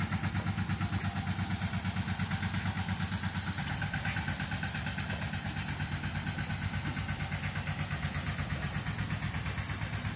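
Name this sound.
construction machinery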